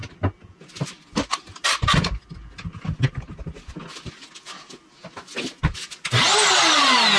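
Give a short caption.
Boards and a clamp knocked and set down on a wooden workbench, a run of sharp knocks and clatters.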